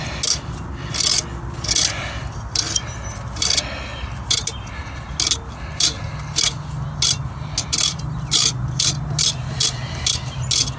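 Irregular clicks and scrapes of the Flint & Walling CJ101 pump's internal parts being worked by hand on its shaft after the impellers come out, over a steady low hum.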